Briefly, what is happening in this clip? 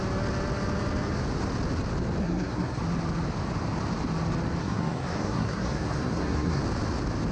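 In-car sound of a Spec Racer Ford Gen3 at speed: its 1.6-litre Ford four-cylinder engine under heavy wind rush.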